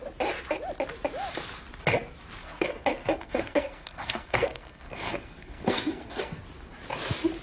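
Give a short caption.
A man laughing helplessly in repeated short, breathy bursts and giggles: drug-induced hilarity from a THC and cannabidiol injection.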